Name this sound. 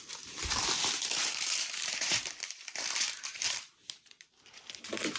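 plastic bag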